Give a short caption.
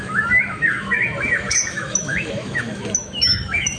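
Several caged blue-crowned hanging parrots (serindit) calling at once: rapid, overlapping chirps and short, shrill high notes.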